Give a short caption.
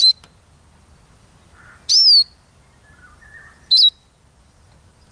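Male Eurasian siskin calling over and over.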